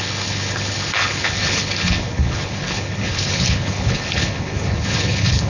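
Chicken, kailan stems and bird's-eye chillies sizzling gently in a non-stick wok, with one sharp click about half a second in and soft low knocks later on.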